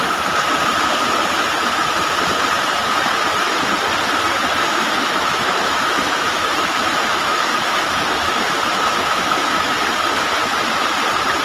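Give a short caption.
Creek water rushing steadily over a small weir. A thin, steady high tone runs through the rushing throughout.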